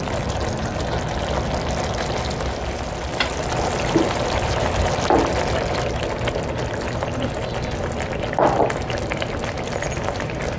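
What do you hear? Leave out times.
Tomato and spinach sauce simmering in a cast iron skillet as heavy cream is poured in and stirred with a spatula. A few sharp knocks of the spatula on the pan.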